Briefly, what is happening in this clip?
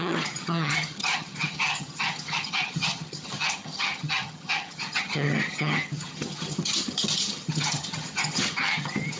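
Two small dogs, a Yorkshire Terrier and a King Charles Spaniel, play fighting: short growls and barks in quick succession.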